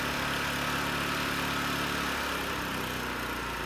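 WEN 56203i 2000-watt inverter generator's four-stroke engine running steadily. About halfway through, it slows as eco mode throttles it back, and it settles to a lower, slightly quieter idle.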